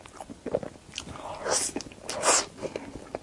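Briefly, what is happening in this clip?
Eating sounds close to a clip-on microphone: soft, wet chewing and lip smacks with irregular small clicks as a green cream dessert is eaten by the spoonful.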